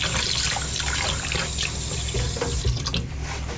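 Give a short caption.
Kitchen sink work with raw shrimp: scattered knocks and rattles of handling in a plastic bowl.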